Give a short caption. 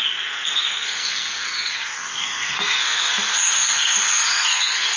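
Outdoor nature ambience: many birds chirping over a steady hiss.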